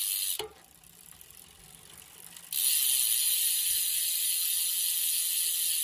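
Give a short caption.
Powerway R13 rear hub freewheeling: its pawl freehub gives a loud, fast, high-pitched ratcheting buzz as the wheel coasts. This comes in four spells, parted by quieter stretches while the crank is turned by hand. The buzz is rather coarse, not a refined tone.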